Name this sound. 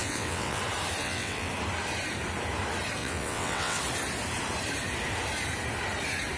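freight train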